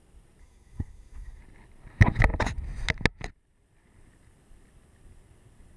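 Handling clatter in a small fishing boat: one sharp knock, then about a second later a quick run of loud knocks and rattles lasting about a second.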